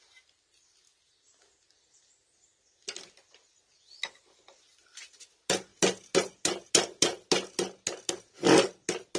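Rapid hammer blows on metal, about four a second, starting some five and a half seconds in after a few faint clicks, each blow ringing briefly. The hammer is working on the steel stator of a 3 hp swimming-pool pump motor whose old copper winding is being stripped for a rewind.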